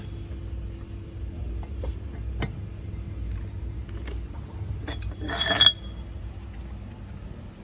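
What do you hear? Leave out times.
Steady low machine hum with a couple of held tones, broken by occasional light metallic clicks and knocks.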